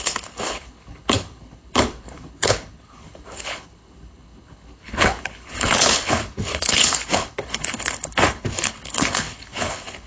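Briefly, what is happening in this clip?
Thick slime being stretched, squeezed and kneaded by hand, crackling and popping as air pockets burst. The crackles come in three long bouts of rapid sharp pops with quieter gaps.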